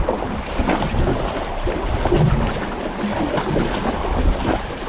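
Wind buffeting the microphone over water lapping against a small boat's hull, with a few light knocks.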